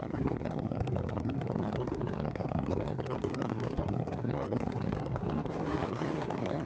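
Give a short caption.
Steady, unbroken rushing noise with most of its weight low down.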